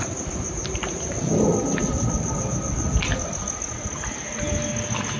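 Insects trilling in a steady, high-pitched pulsing chorus. Scattered faint clicks and a soft rustle, about a second in, come from the phone rubbing against clothing.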